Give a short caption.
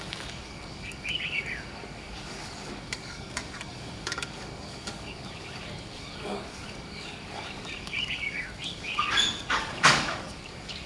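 Sharp clinks and knocks from monks' alms bowls as food is put into them and the lids are handled, about five in all and the loudest sounds, with small birds chirping throughout.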